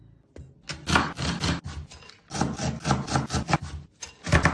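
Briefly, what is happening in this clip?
Quick series of kitchen prep sounds: knocks and clinks of a spoon in a ceramic bowl, and a chef's knife chopping and scraping on a wooden cutting board, each a short sharp hit.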